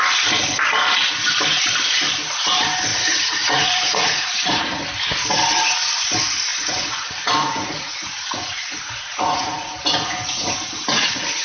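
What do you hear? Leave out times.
Garlic and julienned ginger sizzling in hot oil in a wok, with a steady hiss, while a spatula scrapes and taps against the wok as they are stirred.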